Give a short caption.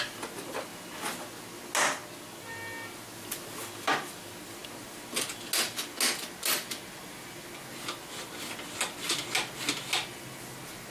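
Hard plastic clicks from the switches, buttons and knobs of a 1985 Emerson portable TV / AM-FM radio / cassette player being worked by hand.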